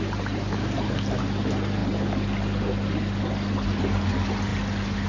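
Steady splashing and trickling of water cascading out of a bakki shower filter's spray bar through its media into a koi pond, over a steady low hum.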